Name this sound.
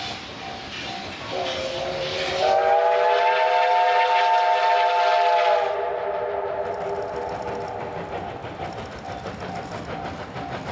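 steam locomotive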